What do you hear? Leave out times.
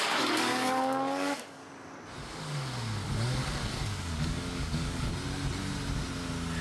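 Nissan Skyline R33 GT-R's twin-turbo straight-six accelerating hard toward and past.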